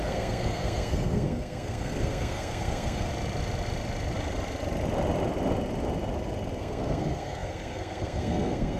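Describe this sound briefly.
Motorcycle engine running as the bike rides along a street.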